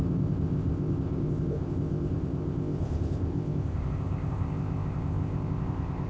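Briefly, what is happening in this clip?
Passenger train running at speed, heard from inside the carriage.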